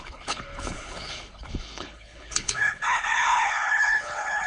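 Chickens clucking, then a rooster crows once: a long call starting about three seconds in and lasting about two seconds, the loudest sound here.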